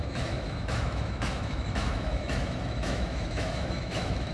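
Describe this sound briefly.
Freight train boxcars and autoracks rolling past: a steady low rumble with a regular clicking of wheels over the rails.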